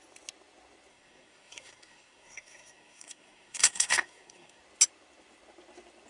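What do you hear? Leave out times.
Glazed ceramic floor tiles being shifted and pressed into place on mortar by hand: scattered clicks and scrapes of tile on tile.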